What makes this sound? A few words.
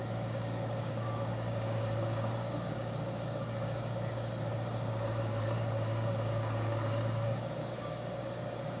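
diesel engine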